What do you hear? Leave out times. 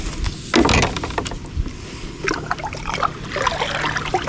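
Kayak in use on the water.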